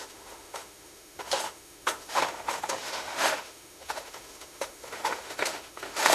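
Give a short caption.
Rummaging through spare iPhone logic boards and small parts at a workbench: irregular rustling, clicking and light clattering in short bursts with brief pauses.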